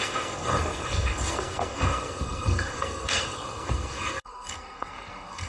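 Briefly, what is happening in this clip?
Wooden spoon stirring and knocking in an aluminium pot of kadhi batter over a steady hum.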